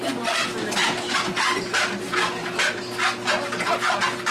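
Bulldog working on a running treadmill. The treadmill hums steadily under a quick rhythmic rasping from the dog, about three to four strokes a second.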